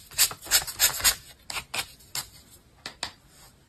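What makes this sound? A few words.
paint application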